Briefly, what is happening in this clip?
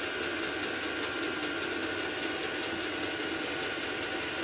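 Diesel air heater running steadily: a continuous hum of its fan and burner with a thin steady whine.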